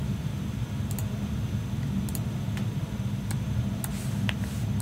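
A few sparse, light clicks, roughly one a second, over a steady low hum.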